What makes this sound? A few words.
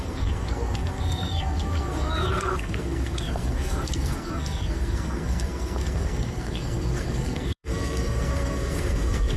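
puppy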